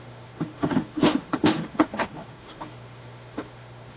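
Irregular knocks, clicks and rattles from the wood and cast-iron parts of an antique treadle sewing machine table, jiggled while screws are worked out of it with a screwdriver. The clatter is bunched in the first half, with one more click near the end.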